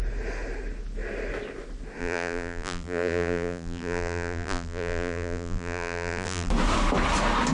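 Heavy, rhythmic breathing from someone doing strenuous work, about one breath every three-quarters of a second. About six and a half seconds in, a louder, rough rustling noise sets in.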